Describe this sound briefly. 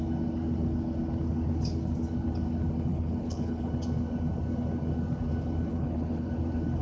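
Steady drone of a Boeing 737's jet engines and rushing air heard from inside the cabin during the climb after takeoff, with a low hum and a few steady tones held through it. A few faint clicks come and go.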